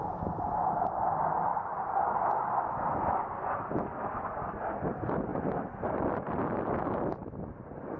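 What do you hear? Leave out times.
Jet noise from Blue Angels F/A-18 Hornets passing overhead in formation.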